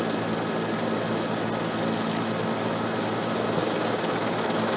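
Steady drone of a news helicopter's engine and rotors picked up inside its cabin: a low, even hum under a constant rushing noise, unchanged throughout.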